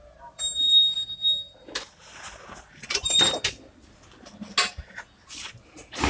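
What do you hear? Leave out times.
A door being opened as someone passes from indoors to outside.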